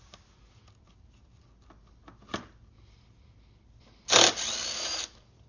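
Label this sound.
cordless drill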